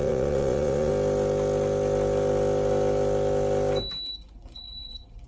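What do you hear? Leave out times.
Breville (Sage) Barista Express's vibratory pump running as it pulls an espresso shot.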